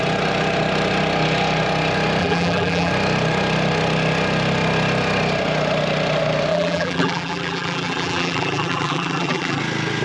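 Small 4-horsepower four-stroke outboard motor running steadily as it pushes a jon boat along. About six and a half seconds in there is a click and the engine note drops a little in level.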